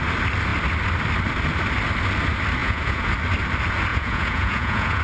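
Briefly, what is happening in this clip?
Loud, steady rush of freefall wind buffeting a helmet camera's microphone during a skydive.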